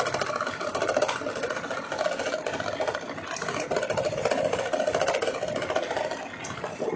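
Standing electric fan running with a single-blade propeller, the unbalanced blade shaking the whole fan into a fast, continuous rattle. Near the end the fan topples onto the tiled floor with a few knocks, and the rattle cuts off abruptly.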